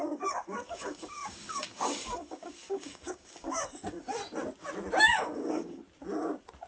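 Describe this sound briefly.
A litter of two-week-old puppies whimpering and squeaking: many short, high calls that overlap and follow one another without pause, with a few louder cries among them.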